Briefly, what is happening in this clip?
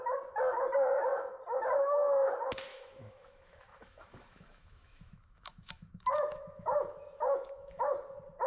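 Coonhounds barking treed.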